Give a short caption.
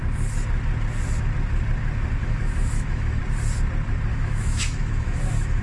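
Truck-mounted crane's engine running steadily.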